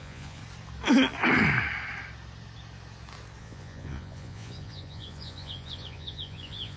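A person sneezing once, loudly, about a second in, a short catch followed by a noisy burst that trails off. Through the second half, small birds chirp in quick high runs over faint outdoor background noise.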